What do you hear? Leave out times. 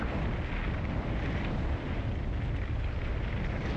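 Mountain bike descending fast on a gravel trail, heard through a helmet camera: a steady roar of wind and rolling tyres, with frequent short knocks and rattles as the bike runs over the stony surface.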